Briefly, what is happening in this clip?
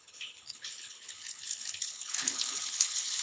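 Battered bajji deep-frying in hot oil in a kadai.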